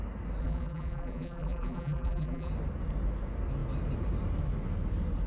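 Steady low vehicle rumble heard from inside a car as a large tour coach drives past close by.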